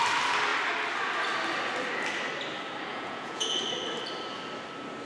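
Crowd noise in a gymnasium at a volleyball match: spectators cheering and calling out, the noise dying down gradually, with a couple of short high squeaks, like sneaker squeaks, a little after halfway.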